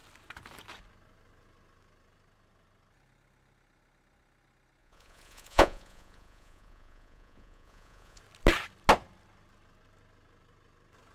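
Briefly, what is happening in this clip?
A car tyre crushing objects one after another.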